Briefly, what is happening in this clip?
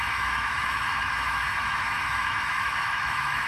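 Roco EDK 750 model breakdown crane's small electric motor whirring steadily as it lowers the jib.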